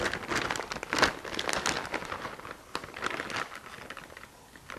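Plastic bag of shredded cheese crinkling as a measuring cup scoops cheese out of it, in irregular rustling bursts that die down after about three and a half seconds, leaving a couple of faint clicks.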